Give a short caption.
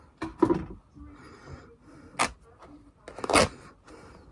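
Hoodie fabric being cut with scissors and torn.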